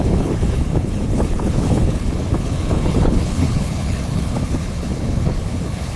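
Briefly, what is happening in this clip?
Rough sea surf breaking and washing up onto the shore, with strong wind buffeting the microphone in a low, fluttering rumble.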